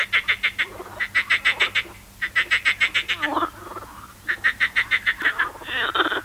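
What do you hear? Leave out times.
Frogs croaking.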